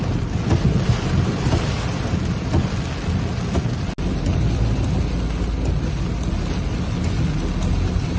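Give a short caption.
Torrential tropical rain hitting a car's roof and windshield, heard from inside the moving car: a dense, steady hiss of rain over a low rumble.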